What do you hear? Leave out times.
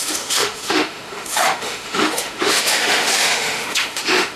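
Crushed ice being crunched and chewed in the mouth. It comes in bursts of crackly crunching, with short pauses between mouthfuls.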